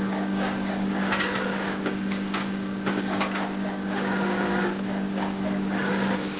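Filotec CNC scoring machine moving a copper-clad circuit board panel on its loading arm. Over a steady hum there are short hisses about one, four and six seconds in, with scattered clicks.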